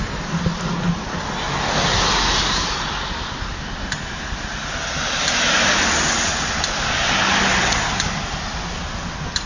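Road traffic: cars passing by, one swelling about two seconds in and another around six to eight seconds, over a steady low traffic rumble, with a few faint clicks.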